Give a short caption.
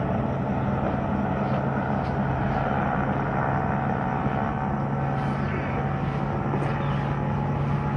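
Helicopter droning steadily in the night air, a constant low hum with no change in level.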